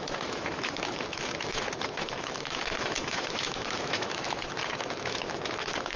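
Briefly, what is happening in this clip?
Wood fire burning in a fireplace, crackling: irregular sharp pops and snaps over a soft hiss.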